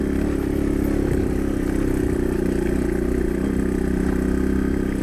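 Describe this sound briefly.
Dual-sport motorcycle engine running steadily while riding along a dirt track.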